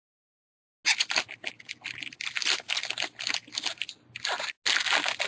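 Foil wrapper of a 2012 Bowman Draft Picks & Prospects baseball card pack being torn open and crinkled by hand: irregular crackling and crinkling that starts about half a second in and is loudest near the end.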